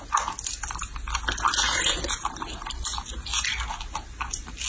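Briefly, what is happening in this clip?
A young macaque biting and chewing fresh strawberries: a dense, irregular run of short wet clicks and smacks.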